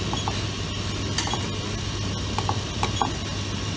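Grid-tie solar inverter running under load with a low steady hum, while its display buttons are pressed to scroll through readings, giving small soft clicks, mostly in quick pairs, several times.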